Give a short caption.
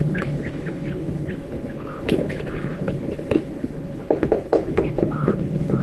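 Young coturnix quail chicks shuffling and scratching in wood shavings, with many short ticks and taps and scattered soft, short chirps. A steady faint hum runs underneath.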